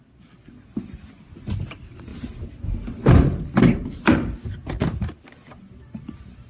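Heavy thunks and knocks from the cab door of a GMC Sierra 2500 HD pickup being opened and shut. The two loudest thuds come about a second apart in the middle, with lighter knocks around them.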